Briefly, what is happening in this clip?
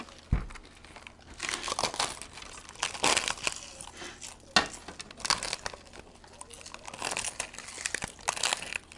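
Crisp, oversized fuchka (panipuri) shells cracking and crunching as several people break them open and bite into them, an irregular run of crackles.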